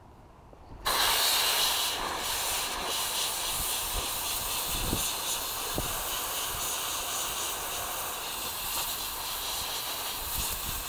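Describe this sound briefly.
Central Machinery 20-lb pressurized abrasive blaster firing compressed air and baking soda from its nozzle onto rusty metal.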